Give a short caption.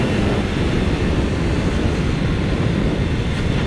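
BMW S1000R inline-four motorcycle engine under way on a ride, with wind rushing over the camera's microphone.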